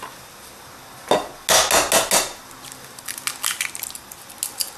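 An egg being cracked: a quick run of about five sharp knocks as the shell is tapped on a hard edge, then a few faint clicks as the shell is pulled open over the bowl.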